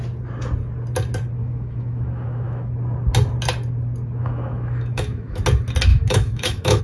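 Hampton Bay Woodland ceiling fan's motor humming steadily, with scattered sharp clicks. The hum cuts out about two-thirds of the way in, followed by a quick run of a dozen or so sharp clicks.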